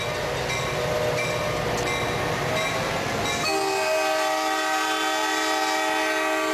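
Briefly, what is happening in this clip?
A locomotive's Nathan K5LA multi-chime air horn sounds the grade-crossing signal: two long blasts, one short and one long. Between the blasts the diesel locomotive runs and rumbles along the rails.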